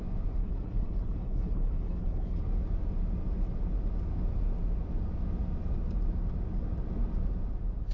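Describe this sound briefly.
Car driving on a wet road, heard from inside the cabin: a steady low rumble of tyres and engine, with a few faint ticks.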